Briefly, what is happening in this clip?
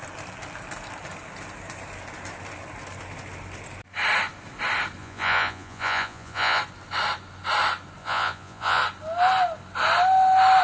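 O-gauge model trains running on the layout track, a steady running noise of motors and wheels.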